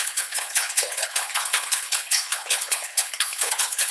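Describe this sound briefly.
Wire whisk beating eggs in a glass bowl: a rapid, even run of light clinks as the wires strike the glass.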